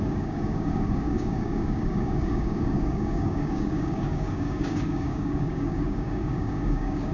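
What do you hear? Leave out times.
SEPTA Market-Frankford Line M-4 elevated train running, heard from inside the car: a steady rumble of wheels on the rails with a steady hum of tones over it.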